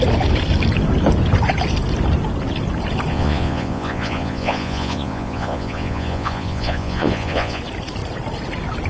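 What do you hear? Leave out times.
Kayak paddle strokes dipping and splashing in calm bay water, with water running off the blades.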